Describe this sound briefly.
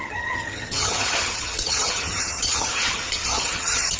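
Spinach with small fish sizzling in a black iron kadai over a wood fire, with the metal spatula scraping and knocking against the pan.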